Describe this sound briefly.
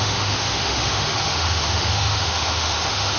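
Bhakarwadi pinwheels deep-frying in hot oil on medium heat: a steady sizzle and bubbling.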